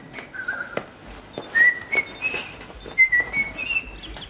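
Caged pet bird chirping: a run of short, high whistled notes that step up and down in pitch, with a few faint clicks.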